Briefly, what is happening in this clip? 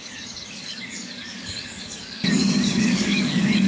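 Dawn chorus: many songbirds singing and chirping at once, in several stretches that cut in and out abruptly. In two of the stretches a steady low hum runs underneath the birdsong.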